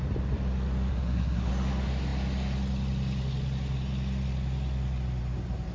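Heavy truck's diesel engine running steadily, heard from inside the cab, with a brief dip in level near the end.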